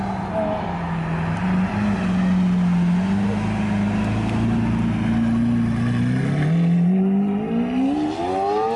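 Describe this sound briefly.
Lamborghini engines accelerating hard: first a Huracán's V10 climbing in revs and dropping back through quick upshifts.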